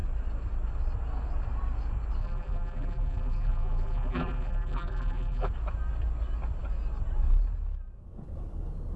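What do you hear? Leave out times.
Dashcam audio from inside moving vehicles.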